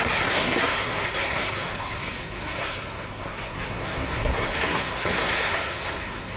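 Wind noise rushing over the microphone, swelling and easing, with a steady low hum underneath.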